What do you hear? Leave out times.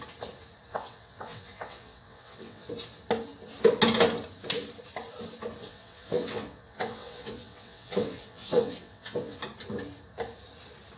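Two wooden spatulas scraping and knocking in a wok as a thick mass of biko (sticky rice cooked in coconut milk and sugar) is turned over and stirred on the stove.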